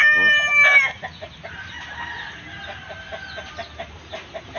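Rooster crowing: the loud end of a long, held crow in the first second, then a fainter crow follows.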